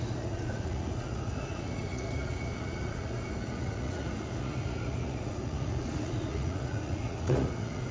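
A steady low hum, with one sharp tap about three-quarters of the way through.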